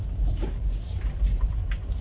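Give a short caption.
Inside the cabin of a Toyota 4Runner driving slowly over a rough, rocky dirt trail: a steady low rumble from the tyres and drivetrain, with frequent knocks and rattles as the suspension takes the bumps and gravel.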